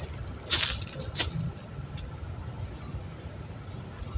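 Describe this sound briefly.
Steady high-pitched insect drone, the buzz of cicadas or crickets.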